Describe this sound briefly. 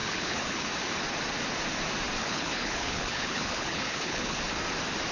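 Steady rushing of the Brooks River's fast water below Brooks Falls, an even, unbroken roar.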